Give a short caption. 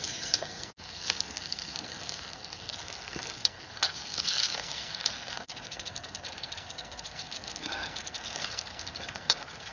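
Pieces of pork browning in hot oil and butter in a cocotte, sizzling steadily with scattered crackles; the sizzle starts abruptly.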